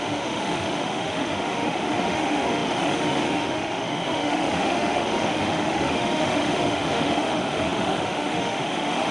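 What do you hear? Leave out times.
Bluebird K7 hydroplane's Bristol Siddeley Orpheus jet engine running steadily on a stationary engine run: a continuous rushing jet noise with a high, steady turbine whine over it.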